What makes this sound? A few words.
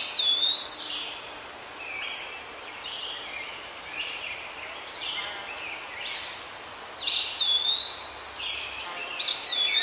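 bird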